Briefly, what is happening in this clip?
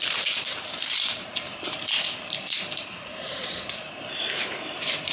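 Close-up eating sounds: wet chewing and mouth clicks, with a metal spoon scraping and clinking on a ceramic plate.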